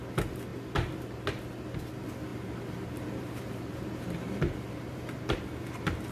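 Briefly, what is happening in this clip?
A wooden rolling pin rolls whole-wheat dough thin on a wooden board, with irregular sharp knocks and clicks as the pin and hands strike the board. A steady low hum runs underneath.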